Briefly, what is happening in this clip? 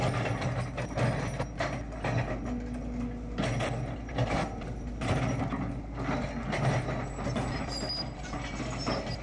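Tracked hydraulic excavator at work: its diesel engine runs steadily and grows louder in stretches as the boom and bucket move, with knocks and scrapes from the bucket working the soil.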